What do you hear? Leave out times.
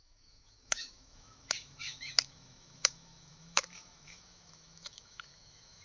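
Birds chirping in short, high calls.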